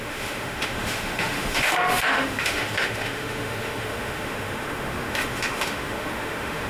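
Handling clatter as a toy gun is picked up and moved around, loudest in a short burst about one and a half seconds in, followed by a few faint separate clicks.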